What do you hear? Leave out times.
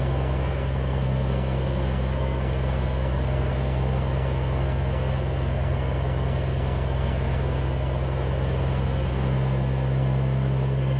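Kenworth semi truck's diesel engine.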